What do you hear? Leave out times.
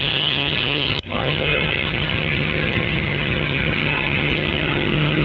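Road and traffic noise from a vehicle driving along a road.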